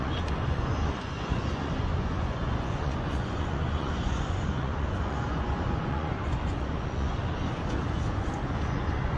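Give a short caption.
Steady outdoor rumble at height: wind buffeting the microphone mixed with the distant hum of city traffic far below.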